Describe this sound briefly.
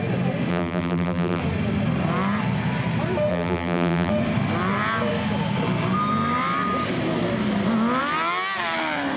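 2006 Honda CBR600RR's inline-four engine revving up and dropping back again and again as the bike accelerates and brakes between tight turns.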